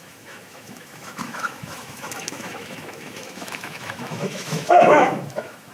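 A dog gives one short, loud call about five seconds in, amid faint scattered scuffs and taps.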